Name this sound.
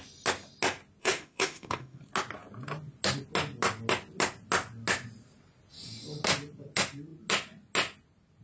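tapping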